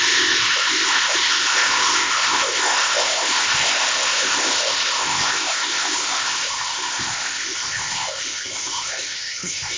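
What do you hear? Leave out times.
Floodwater rushing steadily across a flooded village road, spilling past makeshift roadside barriers that are failing to hold it back.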